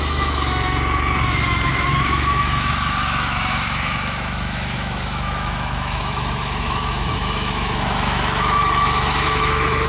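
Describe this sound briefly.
Kohler CH730S 25 hp V-twin engine of a garden tractor running steadily under load while its front-mounted Simplicity snowblower clears deep snow.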